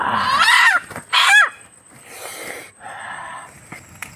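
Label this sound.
chicken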